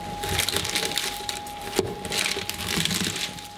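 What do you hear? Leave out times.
A large kitchen knife saws and crunches lengthwise through a whole ripe pineapple, rind and all, in repeated strokes.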